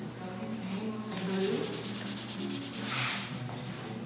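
Soft pastel stick rubbed across paper in quick repeated strokes, starting about one and a half seconds in and stopping shortly before the end.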